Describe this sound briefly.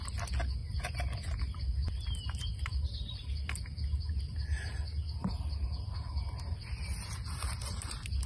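Soft scattered clicks and crackles of food being handled: chili-garlic sauce spooned over grilled eel and the eel pulled apart by hand, over a low steady rumble.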